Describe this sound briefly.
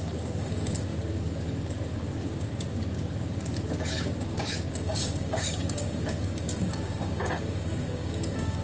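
Obtuse barracuda frying in hot oil in a wok over a gas burner.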